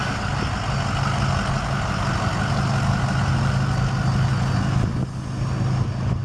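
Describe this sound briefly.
2007 Ford F550 Super Duty's 6.0-litre V8 turbo diesel running as the truck drives slowly across the lot.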